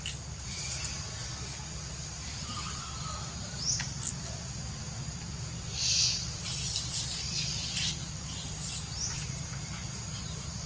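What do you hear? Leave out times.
Outdoor forest ambience.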